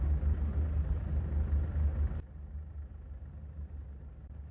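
Motor yacht's engines running with a steady low rumble while it manoeuvres to dock. About halfway through the sound drops suddenly to a quieter low rumble.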